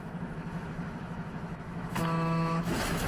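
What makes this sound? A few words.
car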